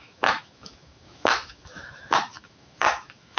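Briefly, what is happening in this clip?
Large square silicone push-pop fidget toy having its bubbles pressed in one by one with the fingers.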